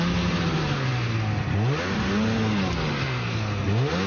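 Snowmobile engine, a twenty-year-old machine, revving in surges over a steady hiss. Its pitch climbs sharply, holds, then sags, with fresh sharp rises about two seconds and four seconds in.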